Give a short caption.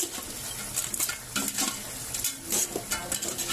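Duck dinuguan sizzling in an aluminium pot while a metal ladle stirs it, scraping and clinking against the pot sides and bottom. The blood has just been stirred into the dried-down adobo.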